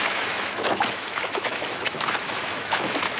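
Water rushing and splashing along a sailing coble's hull as she moves under sail, with wind on the microphone. The sound is a steady hiss broken by irregular small splashes.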